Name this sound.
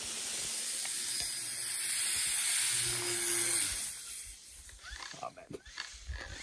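skis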